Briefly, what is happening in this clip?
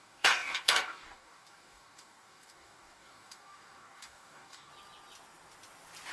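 Metal clinks, scrapes and clatters as wire tongs lift the lid off a charcloth tin, set it down and are laid aside.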